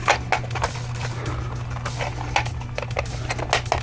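Sharp clicks and taps of a plastic HO scale model boxcar being handled and parts fitted to it: a few in the first second, one near the middle, and two close together near the end.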